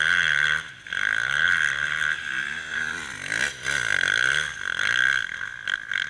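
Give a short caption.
Motocross bike engine revving hard as it rides across sand, its pitch climbing and dropping again and again with throttle and gear changes, over a steady high whine.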